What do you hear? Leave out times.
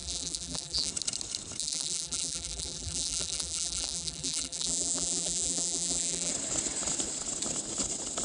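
Bicycle rattling and clicking as it is ridden, over a low rumble that comes and goes.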